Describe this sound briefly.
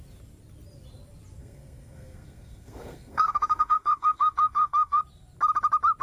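Female zebra dove (perkutut) lure call in the rapid 'nutut ngerot' style.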